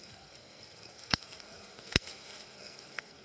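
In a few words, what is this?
twigs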